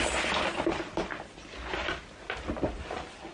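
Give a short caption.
Cardboard toy box and packaging being handled and moved: irregular rustles and knocks.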